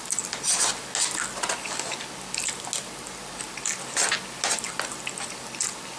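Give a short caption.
A person chewing food close to the microphone.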